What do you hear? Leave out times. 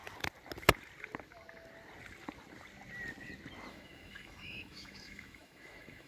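Kayak paddling on calm water: quiet splashes and drips of a paddle.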